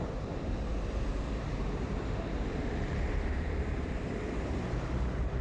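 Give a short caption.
Road traffic: cars driving past on the adjacent street, a steady low rumble that swells a few times as vehicles pass.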